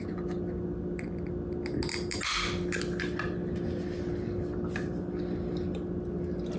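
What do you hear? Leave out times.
An aluminium can of sparkling water being eased open.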